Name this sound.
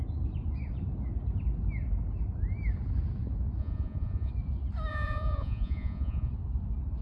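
cat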